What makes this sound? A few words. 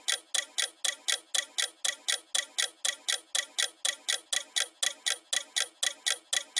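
timer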